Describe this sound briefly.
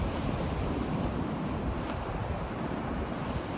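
Surf breaking on a sandy beach, a continuous wash of waves, with wind buffeting the microphone.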